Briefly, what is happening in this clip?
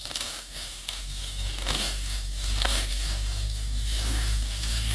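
Leafy undergrowth rustling and tearing as plants are pulled and cut with a machete, with scattered short snaps and crackles.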